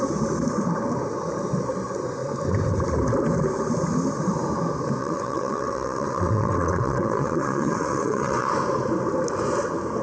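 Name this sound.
underwater bubbles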